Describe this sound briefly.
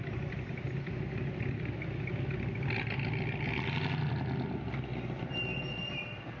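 Engine and exhaust of a 1950s American convertible running with a steady low rumble, a racket, as the car drives past and away.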